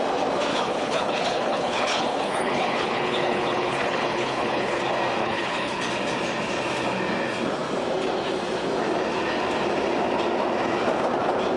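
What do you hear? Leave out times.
London Underground Northern line train, heard from inside the carriage, pulling away and running through the tube tunnel.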